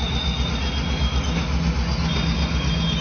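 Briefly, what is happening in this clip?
Lancaster & Chester diesel locomotive running with a steady low drone as it pulls a few covered hopper cars slowly along the track. Thin, high-pitched squeals from the steel wheels on the rails come and go.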